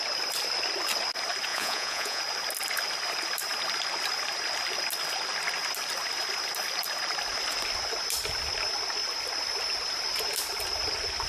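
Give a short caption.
Stream running over rocks, a steady rushing with a steady high-pitched whine on top. A dozen or so sharp clicks and knocks are scattered through it, as stones and dry sticks are set down on the rocks.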